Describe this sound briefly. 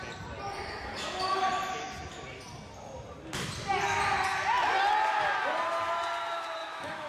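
Indoor volleyball rally on a gym floor: ball strikes, short sneaker squeaks and players' calls.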